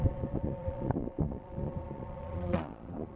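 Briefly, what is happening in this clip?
The hydraulic packer of a Loadmaster rear-loader refuse body cycling its sweep panel down through the hopper. A steady hydraulic whine runs over the truck's diesel engine.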